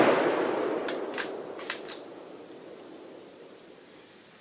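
Rolling echo of a rifle shot dying away over about three seconds, with a few faint sharp ticks between one and two seconds in.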